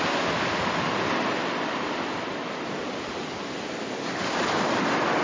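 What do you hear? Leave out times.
Ocean surf.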